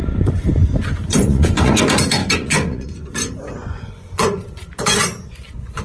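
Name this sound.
landing gear crank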